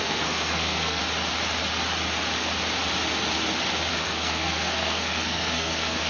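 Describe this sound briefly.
Hydro-Force SX-12 spinner tile-and-grout cleaning tool at work on a tile floor: a steady, even hiss of pressurized water jets and vacuum recovery.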